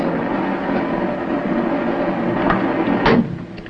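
Submarine periscope being run up by its hoist: a steady mechanical hum with several held tones. Two short clicks come near the end, and the hum drops away about three and a half seconds in.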